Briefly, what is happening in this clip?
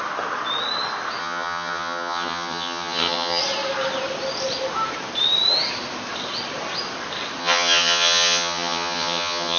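Small birds chirping.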